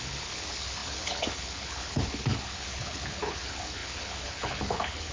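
Okonomiyaki and Fujinomiya yakisoba sizzling on a hot teppan griddle as sauce is brushed on, with a few sharp knocks of utensils against metal, the two loudest about two seconds in.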